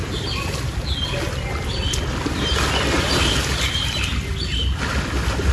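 Muddy water sloshing as Asian elephants shift and roll in a shallow pool, over a steady low rumble, with short high bird chirps scattered throughout.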